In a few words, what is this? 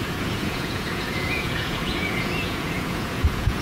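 ambience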